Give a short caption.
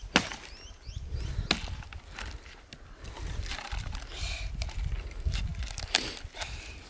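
An axe chopping a dry tree branch into firewood: four sharp, cracking strikes at uneven intervals.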